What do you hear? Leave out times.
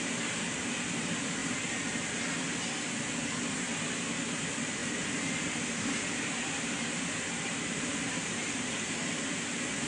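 Steady, loud hum and rush of a large ventilation or heating unit running, with no distinct knocks or footfalls standing out.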